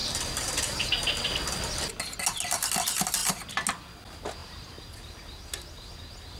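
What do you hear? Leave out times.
A wire whisk clattering rapidly against the sides and bottom of a stainless steel saucepan while custard is stirred constantly as it cooks and thickens.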